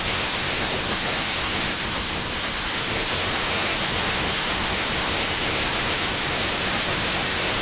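Steady hiss of static from a helmet camera whose audio recording failed; no engine or riding sound comes through.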